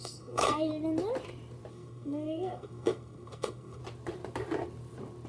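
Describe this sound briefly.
Plastic clicks and clatter from a Nerf blaster being handled.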